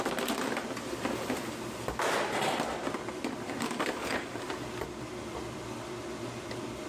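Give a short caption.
Cake factory work noise.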